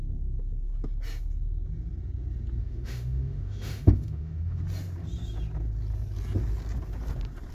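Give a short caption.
Off-road vehicle engine running with a low, steady rumble while crawling up a rocky trail climb.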